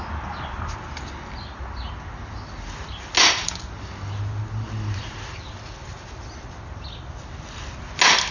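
Two sharp cracks, about five seconds apart, as an antler billet strikes the edge of an obsidian piece to drive off flakes, each followed by a brief ring and a few small clicks.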